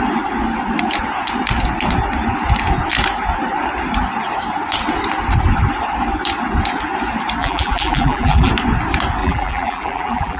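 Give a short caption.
Crinkling and crackling of a metallic anti-static foil bag being opened and handled by hand: a scatter of sharp crackles.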